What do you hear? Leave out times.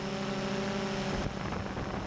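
Blade 350QX quadcopter's motors and propellers humming steadily in flight, heard from the camera on the drone with wind rushing over its microphone.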